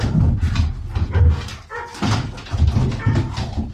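Police dog whining and barking in a string of short bursts.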